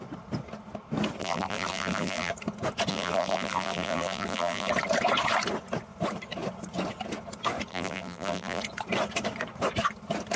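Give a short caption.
A flexible plastic tube being pushed and worked in a clogged toilet's drain, with scattered knocks and water sloshing in the bowl.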